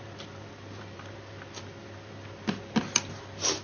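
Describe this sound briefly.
Eating sounds at close range: scattered small clicks and taps.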